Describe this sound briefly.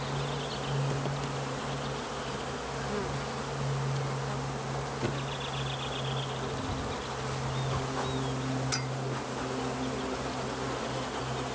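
Honeybees buzzing steadily around an open hive, the hum wavering in pitch as bees fly close.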